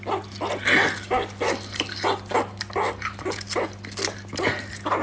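Meerkat crunching on a celery stick: an irregular run of small, crisp crunches, several a second, over a faint steady hum.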